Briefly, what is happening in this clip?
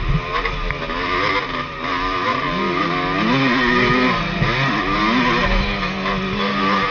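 Motocross dirt bike engine at race pace, heard from the rider's seat. The pitch climbs and drops over and over as the rider accelerates, shifts and rolls off the throttle.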